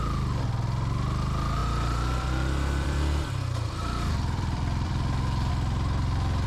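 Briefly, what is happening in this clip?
Motorcycle engine running under load as the bike pulls uphill.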